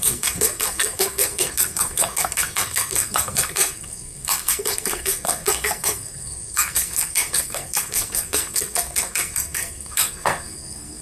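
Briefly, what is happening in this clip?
A fork beating eggs in a bowl.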